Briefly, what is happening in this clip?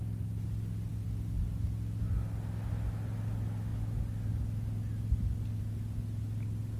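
A steady low mechanical hum with several held tones and some low rumble.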